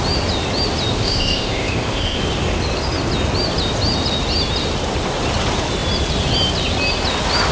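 Forest ambience: a steady soft hiss with three short runs of high, quick bird chirps, each run five or six chirps at about three a second.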